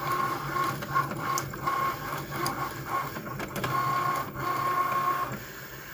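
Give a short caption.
Cricut Maker cutting machine drawing with a pen: its motors whir in short starts and stops, with a steady whine and small clicks, as the pen carriage and mat shuttle through the last strokes of the drawing.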